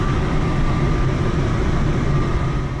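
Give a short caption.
Steady rush of airflow around a Schleicher K13 glider in flight, heard from inside the cockpit.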